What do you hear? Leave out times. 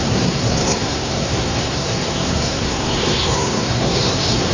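Small birds chirping, with a short rapid trill, over a steady background hiss.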